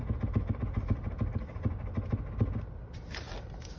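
Felt tip of a Birchwood Super Black touch-up paint pen dabbing and scratching on a paper notepad, a quick run of small irregular taps, as the paint is worked to flow from the tip. A brief rustle of paper about three seconds in.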